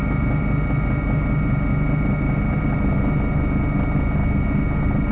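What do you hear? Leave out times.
Helicopter heard from inside the cabin on its landing approach: a loud, steady rotor and engine drone with several steady high whines over it.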